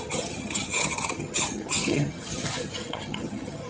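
Copper desoldering braid pressed onto a PCB's solder joints under a soldering iron tip and drawn across them: a series of faint short scrapes and ticks.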